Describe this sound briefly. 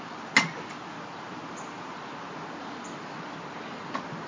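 A plastic bat smacking a wiffle ball off a batting tee.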